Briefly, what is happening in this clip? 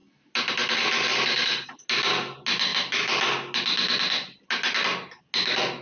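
Wooden mallet tapping a carving chisel into the wood of a door frame.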